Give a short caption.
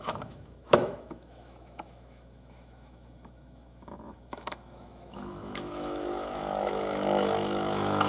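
A capsule is handled and loaded into a DeLonghi Nespresso machine and its lever closed, giving a series of clicks and knocks.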